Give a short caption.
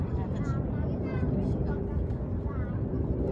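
Outdoor ambience: people talking, not close to the microphone, over a steady low rumble and a faint steady hum.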